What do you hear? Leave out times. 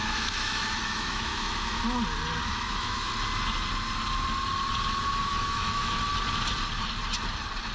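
Racing kart engine running hard, heard from a chin-mounted helmet camera with wind noise.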